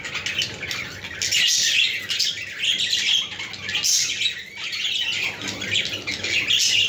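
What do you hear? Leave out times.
Several caged budgerigars chattering and chirping together, a busy stream of short high chirps coming in waves.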